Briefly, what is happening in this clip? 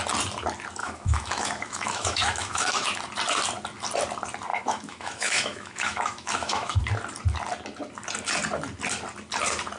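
Pit bull chewing raw duck head close to the microphone.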